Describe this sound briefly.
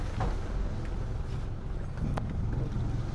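Bayliner 3288 motor yacht's engine running steadily at low speed, a continuous low hum.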